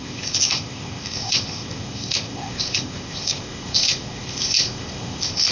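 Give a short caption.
Parsley sprigs being cut.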